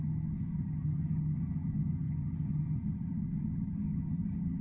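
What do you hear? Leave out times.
Car engine and tyres making a steady low rumble, heard from inside the cabin while driving slowly.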